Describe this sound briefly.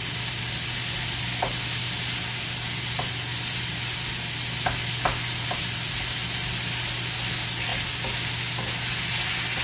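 Sliced meat sizzling in a frying pan while a wooden spatula stirs and turns it, with scattered light clicks and scrapes of the spatula against the pan. A steady low hum runs underneath.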